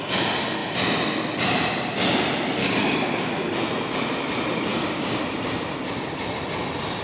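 Bells ringing in a quick run of strokes, roughly one and a half a second, each stroke ringing on into the next. The strokes are crisp at first and merge into a continuous ringing in the second half.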